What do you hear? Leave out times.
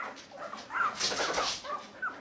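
A litter of week-old Border Collie puppies squeaking and whimpering.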